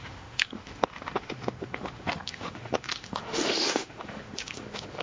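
Close-miked eating: a person chewing grilled skewered food, with many small wet clicks and smacks of the mouth, and one louder, longer noisy smack about three and a half seconds in as a piece is taken into the mouth.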